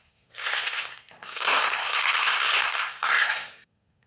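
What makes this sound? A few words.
pouring candy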